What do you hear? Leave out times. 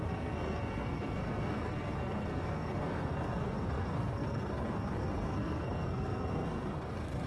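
Helicopter turbine and rotor noise heard from inside the cabin: a steady rushing drone with a few faint, steady high whines.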